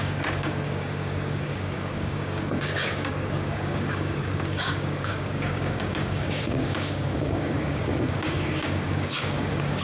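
A small dog playing with a red toy: scattered sharp clicks and taps, with a few soft thuds near the middle, over a steady low hum.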